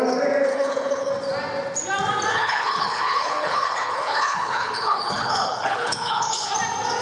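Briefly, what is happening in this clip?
Basketball being dribbled on a hardwood court in a large hall, with players and coaches calling out throughout.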